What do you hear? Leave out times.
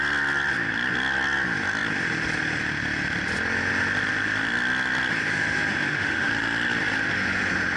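Off-road vehicle engine running hard under load, its pitch dipping and climbing back several times, over a steady high whine.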